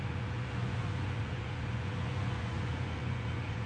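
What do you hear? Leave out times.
Steady low mechanical hum with a faint steady tone above it, unchanging throughout; a few faint, short high chirps now and then.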